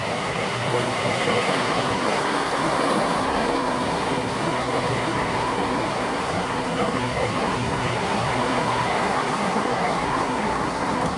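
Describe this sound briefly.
A train running past on the line.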